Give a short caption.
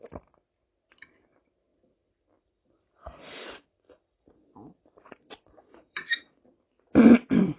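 Close-miked eating: chewing and mouth clicks as spaghetti with fried mushrooms is eaten.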